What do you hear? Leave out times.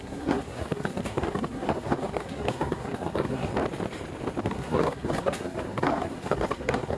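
Class 26 diesel-hauled passenger train running along the line, heard from an open coach window: steady wheel-and-rail noise mixed with wind buffeting the microphone.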